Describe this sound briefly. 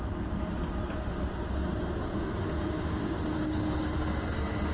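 Deutsche Bahn ICE high-speed train pulling out of a station and picking up speed, its cars rolling past close by with a low rumble that grows steadily louder.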